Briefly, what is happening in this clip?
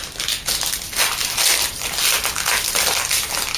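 Plastic wrapper of a trading-card booster pack being torn open and crinkled by hand: a string of irregular crackles.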